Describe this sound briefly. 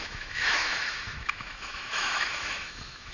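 Skis carving and scraping over packed, groomed snow on a downhill run, a hiss that swells with each turn.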